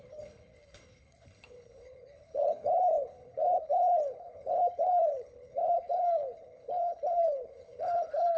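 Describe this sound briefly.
Spotted dove cooing: a long run of short, evenly repeated low notes, each dropping slightly in pitch.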